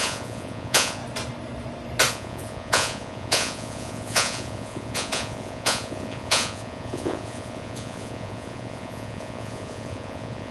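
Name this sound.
counter knocks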